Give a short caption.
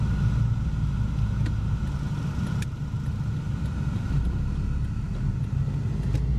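Car driving in city traffic, heard from inside the cabin: a steady low engine and road rumble.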